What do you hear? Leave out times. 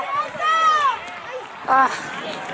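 Voices shouting at a football match.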